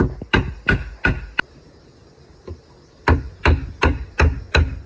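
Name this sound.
machete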